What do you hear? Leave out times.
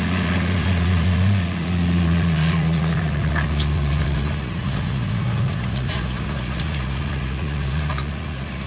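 Jeep engine labouring at low speed as the rig crawls up a steep rock slope.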